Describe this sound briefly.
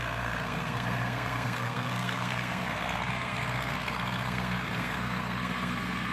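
Hindustan tractor's diesel engine running steadily under load as it pulls a heavily loaded sugar cane trolley.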